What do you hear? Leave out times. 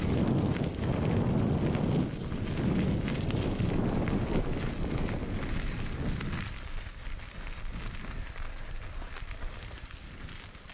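Mountain bike tyres crunching and crackling over a loose gravel trail during a fast descent, with scattered sharp ticks from stones.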